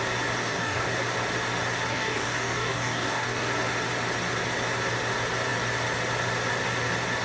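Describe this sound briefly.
DoAll Romi 13-5 engine lathe switched on by its spindle lever and running steadily with an empty chuck and no cut.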